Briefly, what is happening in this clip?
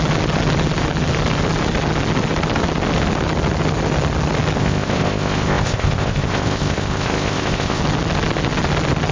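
HMF U580 quadcopter's Gartt 3508 brushless motors and propellers running with a steady low hum, picked up by the camera on board, under heavy wind noise on the microphone.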